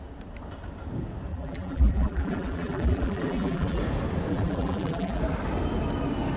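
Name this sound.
freight train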